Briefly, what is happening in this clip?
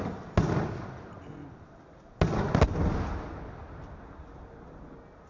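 Aerial fireworks shells bursting overhead: sharp booms at irregular intervals, each trailing off in a rolling echo.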